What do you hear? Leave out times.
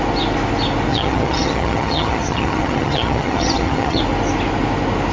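2015 Dodge Challenger R/T's 5.7-litre Hemi V8 idling steadily and quietly with the QTP exhaust cutouts still shut.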